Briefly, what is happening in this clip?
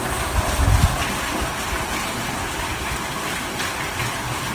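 A few faint bird chirps over quiet outdoor ambience.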